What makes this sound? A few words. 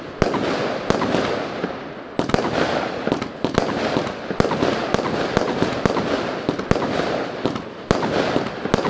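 firework cake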